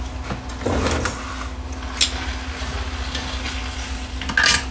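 Workbench handling noises as tools and wires are moved around a radio chassis: a short rustle about a second in, a small click, and a sharper clatter near the end, over a faint steady hum.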